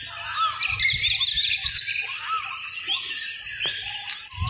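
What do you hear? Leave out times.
Wild birds chirping and calling, many short high chirps with a few rising-and-falling whistled notes, over a steady high-pitched hum.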